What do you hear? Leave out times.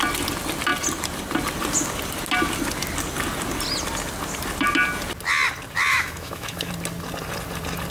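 A wooden spatula stirs thick gravy in a hammered metal pot over a wood fire.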